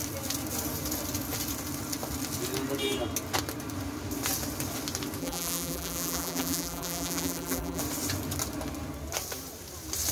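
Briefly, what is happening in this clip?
Metal spatula and skewer clinking and scraping on a large flat iron griddle as egg-filled parathas are flipped, over the hiss of frying and a steady low hum.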